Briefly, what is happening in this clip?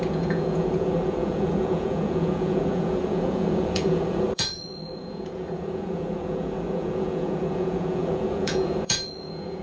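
Hand hammer striking a handled chisel to cut claws into hot steel on an anvil: a few scattered blows.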